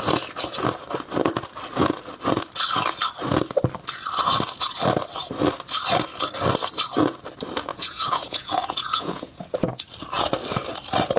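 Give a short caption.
Hard ice being bitten and chewed close to a clip-on microphone: a rapid, irregular run of sharp crunches and cracks as the ice breaks between the teeth.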